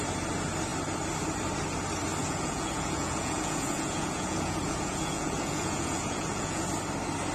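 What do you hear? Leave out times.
Heavy mining diesel engines of a Komatsu PC1800 hydraulic excavator and a Caterpillar 777D haul truck running. They make a steady low drone that swells and eases as the excavator works, with a thin steady whine above it.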